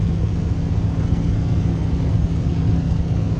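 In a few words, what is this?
airplane engine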